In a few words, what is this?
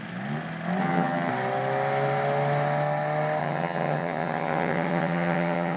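wheel loader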